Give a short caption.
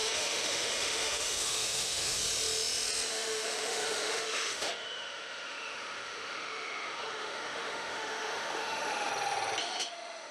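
Hercules 14-inch, 15-amp abrasive cut-off saw grinding through square steel tubing.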